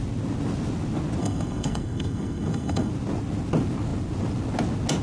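A few faint plastic clicks and taps as a plug is pushed into a wall receptacle, the sharpest near the end.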